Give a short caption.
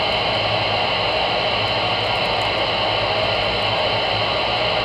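AM CB radio receiver putting out a steady loud hiss of static with a faint low hum, with no voice on the channel between transmissions.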